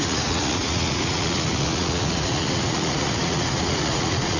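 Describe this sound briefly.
Waterfall rushing: a steady, even noise of falling water, its tone sweeping slightly now and then.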